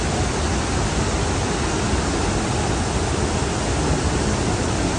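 Steady rushing of white water in the Niagara River rapids tumbling over a rocky cascade, an even noise with no breaks.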